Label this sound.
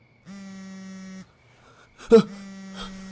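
phone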